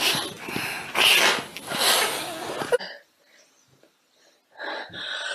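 A young woman sneezing and blowing her nose into a tissue: noisy, wet blowing with a loud burst about a second in and a second one shortly after, fading out about two and a half seconds in.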